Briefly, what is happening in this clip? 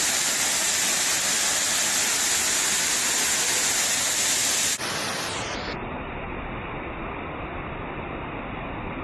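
Steady rushing of water from a rain-swollen waterfall and cascading stream.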